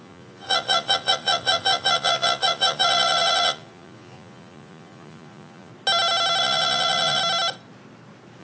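Apartment door buzzer sounding in a quick string of short jabs, about five a second, then held for a moment, followed by two longer buzzes. It is someone at the street door ringing to be let up.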